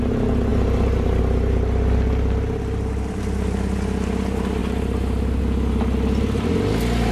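A Porsche 911 Carrera GTS's turbocharged flat-six engine runs at a steady idle. Near the end the pitch rises as the car pulls away.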